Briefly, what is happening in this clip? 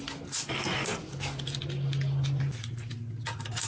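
Light metallic clicks and clinks at irregular intervals as steel rocker arms (roller finger followers) are set onto the valve stems and hydraulic lash adjusters of a Range Rover 4.4 V8 diesel's aluminium cylinder head.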